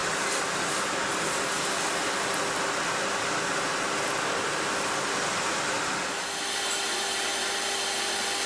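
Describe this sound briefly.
Cooling tray of an FZ94 lab coffee roaster running: a steady fan rush as freshly roasted beans are stirred.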